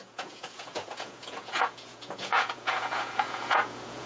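Sparse clicks and crackles from a hand handling clip leads at the chassis of a Philco 37-640 tube radio, over a faint steady low hum that comes in about two seconds in.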